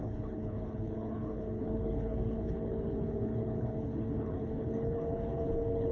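Road sweeper running as it drives along the street, its engine and machinery giving a steady droning hum over a low rumble, rising a little in pitch about four and a half seconds in.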